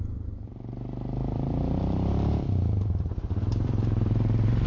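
Honda Dominator NX650's single-cylinder four-stroke engine running under throttle as the motorcycle rides toward the microphone, growing louder as it comes closer.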